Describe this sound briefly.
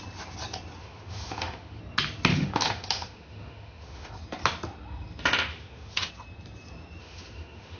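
Cardboard packaging and paper leaflets being handled: scattered taps, knocks and rustles as a small product box is opened and its inner box and papers are taken out.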